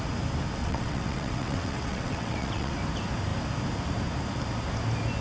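Steady outdoor background noise: a low rumble with a thin, steady high-pitched tone and a few faint, short chirps.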